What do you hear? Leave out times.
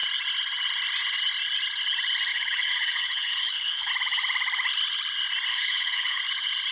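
Dense chorus of frogs calling.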